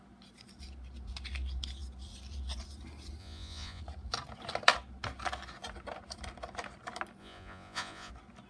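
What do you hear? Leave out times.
3D-printed plastic sliding hive entrance being handled: the plastic slide scraping in its groove, with scattered light plastic clicks and taps.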